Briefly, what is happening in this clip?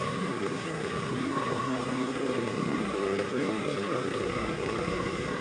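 A small engine running steadily at an even idle.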